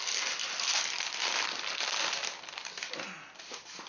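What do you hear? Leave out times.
Oil-impregnated protective paper being peeled off the cast-iron tables of a jointer and crumpled in the hands.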